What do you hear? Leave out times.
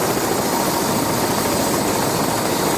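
Helicopter running on the ground with its rotor turning: a steady high turbine whine over a broad rushing noise.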